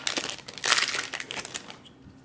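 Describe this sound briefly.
Foil wrapper of a Flesh and Blood trading-card booster pack being torn open and crinkled by hand.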